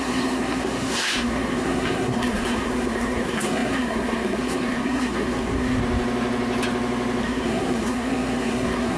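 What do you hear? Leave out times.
Steady electrical hum from a shop machine.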